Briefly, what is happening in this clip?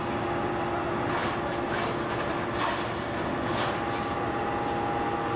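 Hydraulic scrap-metal baler and excavator running together: a steady machinery drone with a few constant tones, broken by sharp clanks of scrap metal five or so times.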